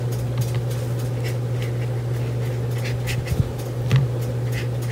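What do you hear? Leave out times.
A watercolour brush working paint across paper with faint, soft scratching strokes.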